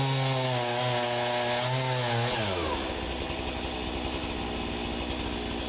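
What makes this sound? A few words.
chainsaw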